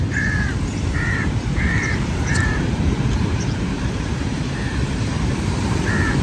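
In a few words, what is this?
crow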